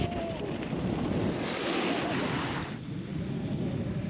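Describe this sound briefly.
Wind buffeting a GoPro camera's microphone at riding speed, with the hiss and scrape of board edges on groomed snow. The noise swells and eases as the riders turn.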